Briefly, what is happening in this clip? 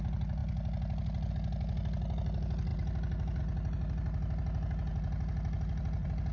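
Harley-Davidson V-twin engine idling steadily through Vance & Hines Eliminator 400 slip-on mufflers, a loud, low exhaust rumble.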